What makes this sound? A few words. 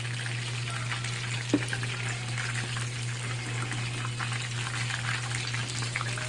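frying food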